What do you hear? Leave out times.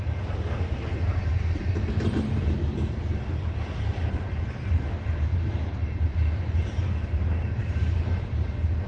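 CSX coal train's hopper cars rolling past on steel rails: a steady low rumble of wheels on track, with occasional knocks.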